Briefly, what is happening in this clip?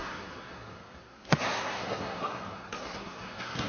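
Badminton rally.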